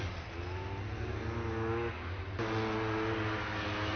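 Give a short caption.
Vintage two-stroke racing snowmobiles running hard past on an ice-and-snow track, their engines revving up and down as they pass. Several sleds are heard in turn, and the sound changes abruptly a few times.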